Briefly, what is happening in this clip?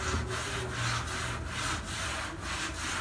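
Grout being rubbed by hand across a broken-tile mosaic, a hand tool scraping over the tiles in runs of quick strokes with short pauses.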